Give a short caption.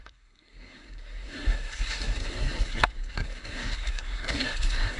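Dirt bike engine heard from the rider's own bike, the throttle opening and closing over rough forest trail.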